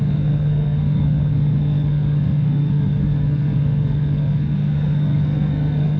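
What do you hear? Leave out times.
Touring motorcycle's engine running steadily at road speed with a constant drone and road and wind noise underneath.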